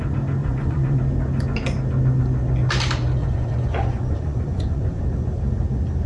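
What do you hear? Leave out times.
A steady low hum.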